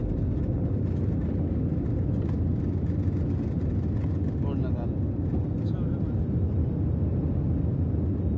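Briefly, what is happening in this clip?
Jet airliner engines at takeoff power, heard inside the cabin: a loud, steady rumble through the takeoff run and the climb away from the runway.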